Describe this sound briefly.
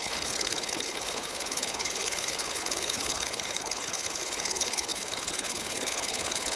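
Steady engine noise from 1/14-scale RC trucks and construction machines running, continuous and even throughout.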